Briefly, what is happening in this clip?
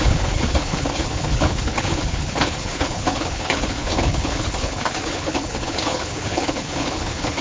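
Steady rain falling in a night thunderstorm.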